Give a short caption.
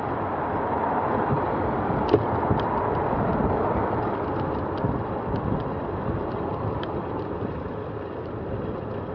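Ride noise from a bicycle-mounted camera: tyres hissing on a wet cycle lane and air rushing past, with scattered sharp clicks and knocks from the mount over bumps.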